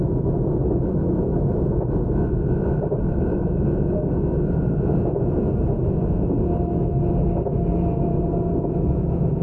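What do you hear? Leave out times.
Tobu 634-type resistance-controlled electric train running, heard from inside the car: a steady, loud rumble of wheels on rail and running gear. Faint whining tones come and go over it.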